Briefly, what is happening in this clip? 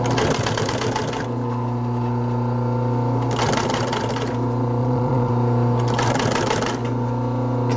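Industrial sewing machine stitching a seam in upholstery fabric.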